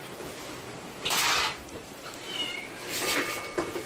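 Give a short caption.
Russian Blue kittens giving a few short, faint, high mews that fall in pitch. A brief rustle.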